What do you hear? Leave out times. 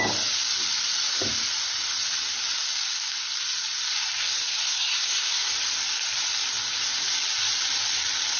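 Green beans and crumbled toor dal sizzling in oil in a non-stick frying pan while being stirred with a silicone spatula.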